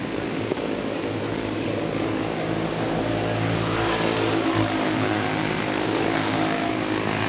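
Racing go-karts' small flathead engines running hard on a dirt track, a steady engine drone with slight shifts in pitch.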